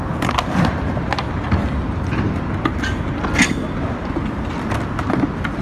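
Skatepark ambience: scattered sharp clacks of skateboards over a steady hum of traffic, the loudest clack about three and a half seconds in.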